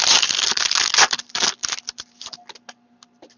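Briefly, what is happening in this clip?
A stack of trading cards handled and shuffled in the hands. A few light clicks come first.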